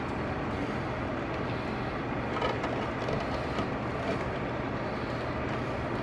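Steady background hum and hiss, with a few light knocks and clicks between about two and a half and four seconds in.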